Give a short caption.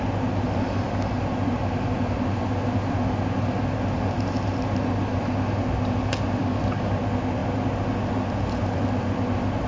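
Steady low hum and rumble, with a few faint clicks scattered through it.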